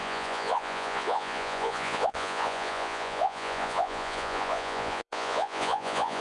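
Shallow stream rushing over rocks, with ducklings peeping in short repeated calls and water splashing as the duck is grabbed and carried.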